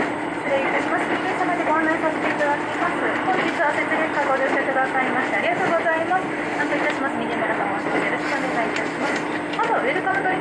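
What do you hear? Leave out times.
Cabin sound of the Setsugekka diesel railcar under way: a steady engine hum and running noise, with passengers chattering indistinctly throughout.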